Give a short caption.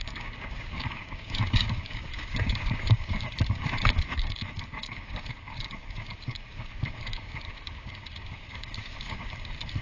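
Mountain bike being ridden along a dirt singletrack trail: tyre noise and the bike rattling over bumps.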